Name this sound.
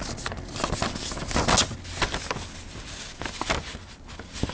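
plastic packaging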